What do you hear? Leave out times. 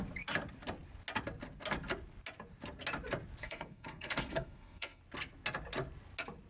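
Ratcheting bumper-style jack being pumped by its handle.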